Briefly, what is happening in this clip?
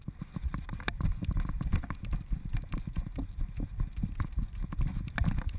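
Rhythmic thumping and jostling from a camera harness-mounted on a running American Staffordshire Terrier, jolted with each stride of the dog's paws on a dirt trail.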